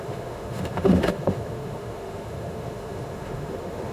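Beads clattering against the tabletop as they are handled: a short burst of light clicks about a second in, then a single sharp knock, over a steady faint hum.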